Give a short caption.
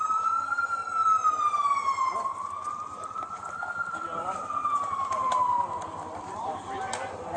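Emergency-vehicle sirens wailing.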